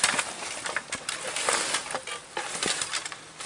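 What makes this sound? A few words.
rustling leaves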